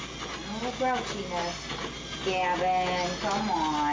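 A person's voice talking indistinctly, loudest in the second half.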